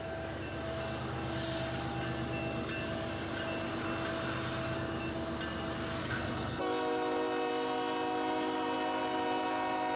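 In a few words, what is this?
train horn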